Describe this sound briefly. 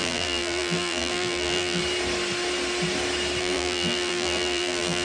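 Electric hand mixer running steadily at low speed, its beaters whirring in a glass bowl of ice cream mixture, with a constant motor hum and a high whine.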